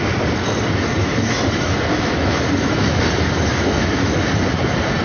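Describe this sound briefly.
Express passenger train running through a station at about 115 km/h, heard from an open coach doorway: steady, loud noise of the coach's wheels running on the rails.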